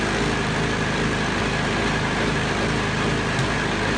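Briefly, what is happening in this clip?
Caterpillar D4 crawler's diesel engine idling steadily.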